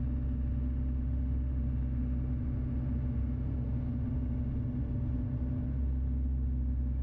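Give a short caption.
Bobcat mini excavator's diesel engine running steadily, heard from inside the open-door cab, with a steady drone and a heavy low rumble.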